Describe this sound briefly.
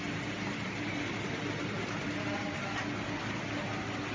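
Steady mechanical hum and hiss of a PCB laser marking machine running, with a low hum that pulses slightly.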